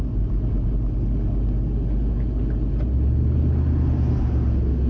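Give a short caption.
Turbocharged LS1 V8's exhaust note from the Mercedes wagon cruising down the road, a steady deep drone mixed with tyre and wind noise.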